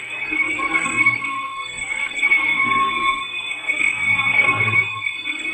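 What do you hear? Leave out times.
BMW brake disc being turned on a lathe, the cutting tool on the spinning disc giving a steady high-pitched squeal in several tones over a low, uneven machine rumble.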